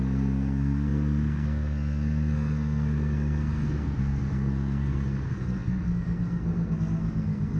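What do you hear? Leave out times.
Yamaha Bravo BR250 snowmobile's single-cylinder two-stroke engine running under way, its pitch rising and falling several times as the throttle is opened and eased off.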